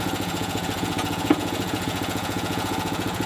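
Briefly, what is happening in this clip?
Wood-Mizer LT10 sawmill's engine running steadily, not cutting, with a few sharp knocks as a cant hook is worked against the log.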